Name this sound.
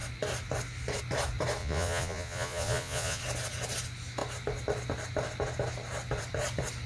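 paintbrush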